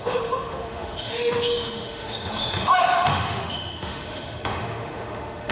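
Basketball game sounds echoing in an indoor gym: a few separate thuds of the ball bouncing on the court and short high squeaks of sneakers on the floor, with players' voices calling out.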